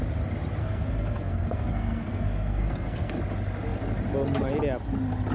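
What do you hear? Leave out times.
Mitsubishi MM35 mini excavator's diesel engine running steadily under digging load while the bucket works a heap of soil, with a few short knocks.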